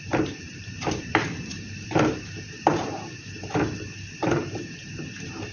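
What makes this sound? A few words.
kitchen utensils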